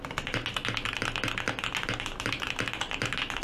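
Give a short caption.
Mechanical keyboard fitted with lubed Alpaca linear switches on an O-ring-mounted FR4 plate, with GeekArk keycaps, typed on quickly in a dense run of keystrokes.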